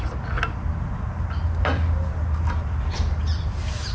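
Light metal clicks as a new manual valve is slid into its bore in a Chrysler 727 TorqueFlite valve body, the sharpest about one and a half seconds in, over a steady low hum. Faint bird chirps come in during the second half.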